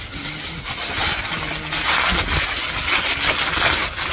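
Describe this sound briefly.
Plastic mailer packaging rustling and crinkling as a parcel is handled.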